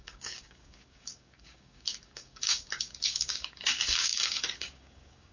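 Thin clear plastic film being peeled off an Echo Buds charging case, crinkling in irregular bursts from about one and a half seconds in to about four and a half seconds in, after a few faint clicks.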